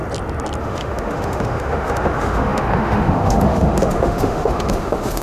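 Close handling noise: rustling and scraping with scattered light clicks, growing louder toward the middle, as hands work fishing tackle near the microphone.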